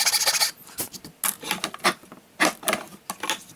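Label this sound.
hand saw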